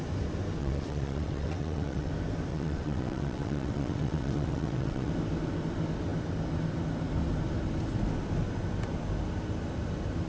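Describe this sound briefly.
An engine running steadily.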